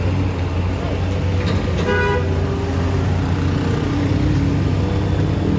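Road traffic engines running in a steady low drone as cars, motorcycles and a truck work round a steep hairpin bend. A vehicle horn toots once, briefly, about two seconds in.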